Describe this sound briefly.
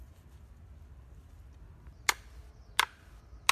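Sharp knocks of a hand-held stone striking a flat piece of material laid on a boulder, as it is chipped into shape. There are two single knocks early on.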